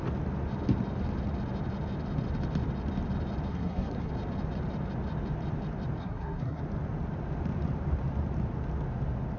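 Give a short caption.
Steady low rumble of a 2005 Ford Explorer Sport Trac's V6 engine and tyres on a wet road, heard from inside the cab.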